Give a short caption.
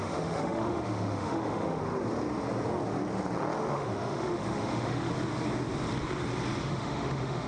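A field of dirt modified race cars racing on a dirt oval. Several V8 engines are heard at once, rising and falling in pitch as the cars go down the straights and through the turns.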